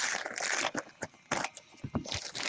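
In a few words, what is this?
card pack wrapper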